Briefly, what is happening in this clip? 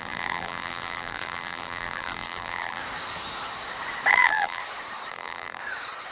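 Handheld electric heat gun blowing steadily as it is passed over freshly airbrushed paint to heat-set it and make it more durable. A short pitched animal call.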